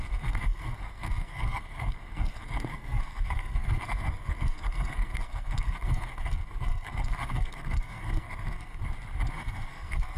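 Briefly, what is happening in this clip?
A trail runner's footfalls on a rocky dirt path, heard as a steady stream of thuds and jolts through a body-mounted action camera.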